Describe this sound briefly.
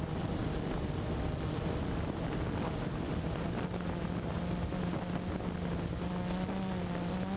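Blade QX3 quadcopter's electric motors and propellers running in flight, heard close from the onboard camera: a steady buzzing hum whose pitch wavers up and down as the motors adjust.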